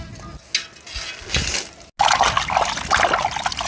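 Water splashing and sloshing as hands wash chunks of pork bone in an aluminium pot, rinsing off the salt they were scrubbed with. It is quieter at first, then louder and busier after a brief cut-out about two seconds in.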